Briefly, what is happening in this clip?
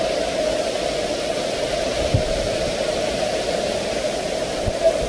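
Stream water rushing over rocks in a narrow rock canyon: a steady rushing noise with a strong humming band in the low middle.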